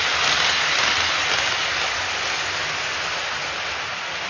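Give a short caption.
Model freight train rolling around the layout track: a steady rumble with quick clicking from the wheels.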